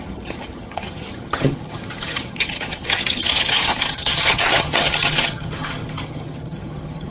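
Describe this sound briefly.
Foil wrapper of a Panini Contenders Draft football card pack crinkling as it is handled and torn open by hand.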